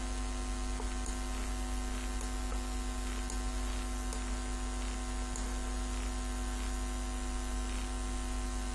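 Steady electrical hum, a constant low tone with fainter tones above it, with a few faint clicks scattered through.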